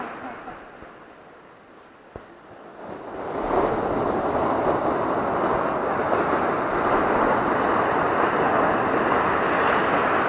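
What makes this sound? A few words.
ocean waves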